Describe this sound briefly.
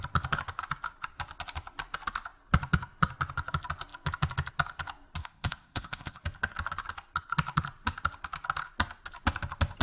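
Fast, continuous typing on a computer keyboard: a dense stream of key clicks, broken by a few short pauses.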